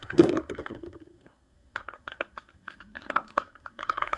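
A short murmur of voice at the start, then a utensil clicking and scraping against the sides of a plastic food container while stirring an egg mixture, the taps quickening toward the end.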